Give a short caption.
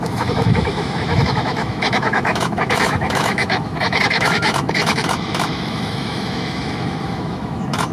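Vultures squabbling at a carcass.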